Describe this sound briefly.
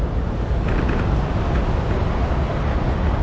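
Steady wind and road noise on the microphone of a camera carried on a moving bicycle, with city traffic around it.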